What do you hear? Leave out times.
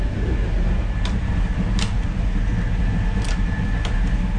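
Steady, loud rumble of a passenger train running at speed, heard from inside its onboard toilet cubicle.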